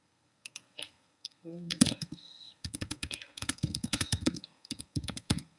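Typing on a computer keyboard: a few separate clicks about half a second in, then a quick run of keystrokes for about three seconds as a short phrase is typed.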